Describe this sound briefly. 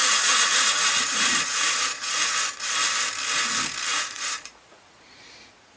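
Model locomotive's small electric motor and gearing running on a bench power supply, a rough buzzing whine.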